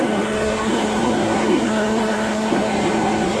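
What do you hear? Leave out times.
Echo PB-580T backpack leaf blower's two-stroke engine running at high throttle with one steady pitch.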